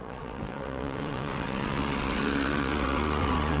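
A motor vehicle driving close by, its engine hum and tyre noise growing louder over about three seconds as it comes near.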